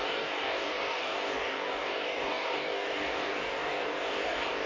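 Aquarium pump humming steadily over an even hiss.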